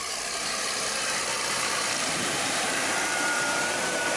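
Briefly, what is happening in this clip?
New Holland T7 tractors hauling loaded silage trailers through floodwater: engines running under the steady rush and splash of water churned up by the wheels.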